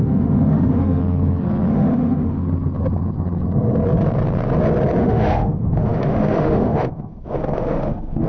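Space-audio sonification presented as the sound of the planet Mercury: a steady low hum under a rough rumbling drone. In the second half the rumble grows brighter and cuts out abruptly and comes back three times.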